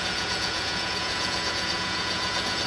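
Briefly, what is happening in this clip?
Metal lathe running.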